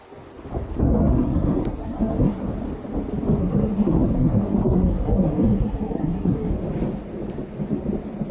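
A peal of thunder: a sudden crack about half a second in, then a deep rumble that rolls on for several seconds, swells again midway and slowly dies away.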